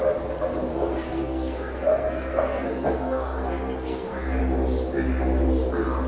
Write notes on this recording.
Didgeridoo player in pedestrian underpass